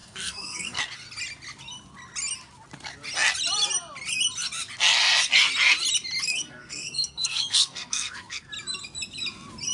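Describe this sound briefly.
Sulphur-crested cockatoos and rainbow lorikeets calling in a flock: overlapping harsh squawks and short, high-pitched screeches.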